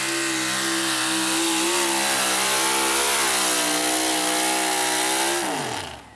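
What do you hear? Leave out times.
Supercharged super stock two-wheel-drive pulling truck's engine at full throttle under load, pulling the sled.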